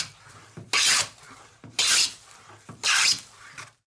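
Hand plane cutting shavings from wood in short hissing strokes, about one a second, four in all, stopping abruptly near the end.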